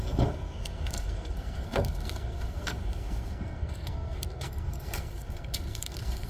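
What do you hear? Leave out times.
Shopping handled in and around a car: a plastic-wrapped tissue pack rustling and being set down.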